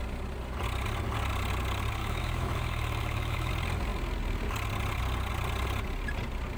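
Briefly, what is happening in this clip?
Diesel tractor engine running under heavy load as it strains to pull a loaded trailer out of soft soil, with a steady low rumble.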